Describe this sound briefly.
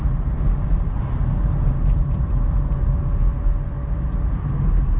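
Car engine and tyre noise heard from inside the cabin: quiet while stopped at a traffic light.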